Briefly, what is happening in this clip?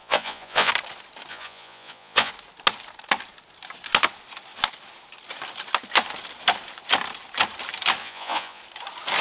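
Machete chopping bamboo.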